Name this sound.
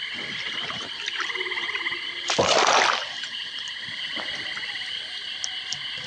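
frogs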